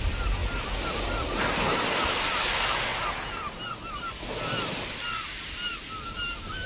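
Nature-sounds recording of waves washing on a shore, swelling about one and a half seconds in, with short high chirps repeating a few times a second over it.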